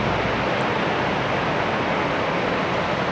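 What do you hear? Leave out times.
Steady rushing jet-engine noise from an Airbus A320-family airliner rolling out on the runway after landing.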